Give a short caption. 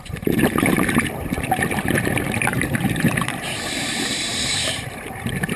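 Scuba diver breathing through a regulator underwater.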